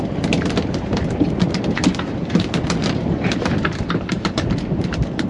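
Choppy sea water slapping and splashing against a small boat's hull, a dense irregular crackle of spatters over a steady wash of water noise.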